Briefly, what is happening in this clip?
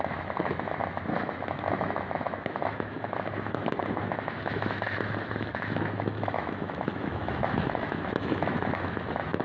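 Many fireworks and firecrackers going off across a city at once: a dense, unbroken crackle of pops and bangs at a steady level, with no single burst standing out.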